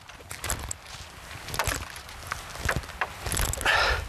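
A few short knocks and clicks, roughly a second apart and loudest near the end: footsteps and handling noise from a man walking across soft grassy ground.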